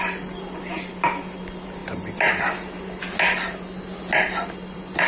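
Kitchen knife chopping smoked sausage on a wooden cutting board: a sharp knock about once a second, five or six strokes in all.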